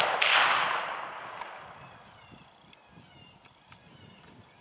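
A single gunshot fired at a coyote: a sharp crack whose echo rolls on and fades away over about two seconds. The coyote drops to the shot.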